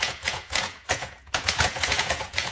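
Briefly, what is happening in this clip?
1936 Dankers typewriter being typed on at a fast pace, a dense run of key and typebar strikes clattering on the platen.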